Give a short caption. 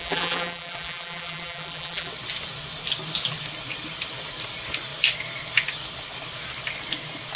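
Thin stream of water running from a kitchen faucet and splashing onto a metal sink grate, with a steady high whine.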